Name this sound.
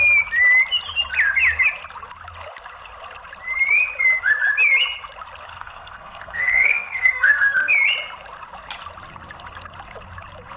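white-rumped shama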